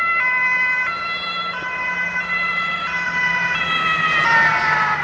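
Dutch ambulance two-tone siren, switching between a high and a low note about every two-thirds of a second over the low hum of the vehicle. About four seconds in, its pitch falls as the ambulance drives past.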